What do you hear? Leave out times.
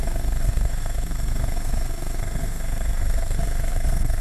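Strong storm wind buffeting the microphone: a steady low rumble that does not let up, with a faint steady high tone underneath.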